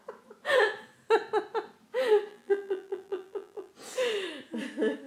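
Laughter, in a run of short pitched bursts.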